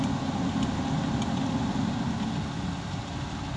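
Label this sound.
diesel engine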